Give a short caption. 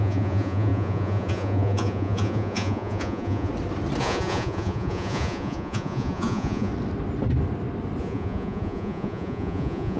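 Cardboard boxes of biscuits being handled and stacked on a display shelf: scattered light knocks and clicks over a steady background hum.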